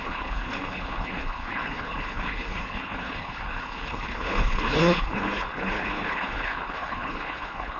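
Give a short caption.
2001 KTM 200EXC's single-cylinder two-stroke engine running at low revs on a trail ride.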